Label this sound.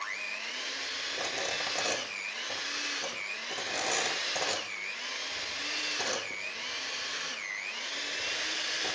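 hand mixer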